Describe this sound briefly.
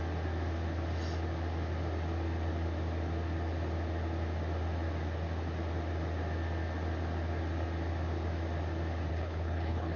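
Nail-curing lamp running with a steady low hum.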